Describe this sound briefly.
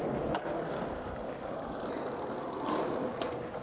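Skateboard wheels rolling over concrete and brick paving, a steady rumble broken by several sharp clacks and knocks from the board.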